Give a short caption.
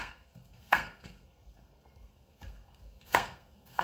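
Kitchen knife chopping carrots on a wooden cutting board: about eight sharp, unevenly spaced knocks of the blade striking the board, some in quick pairs or threes.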